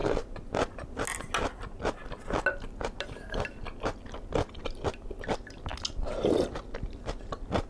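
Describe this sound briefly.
Close-miked chewing and crunching of kkakdugi (cubed radish kimchi), a quick run of crisp bites, with a few louder, longer slurps of seolleongtang broth from a spoon.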